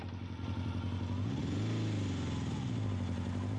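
Motorcycle engine running steadily. About one and a half seconds in, its pitch rises as it is revved, then eases back to a steady run.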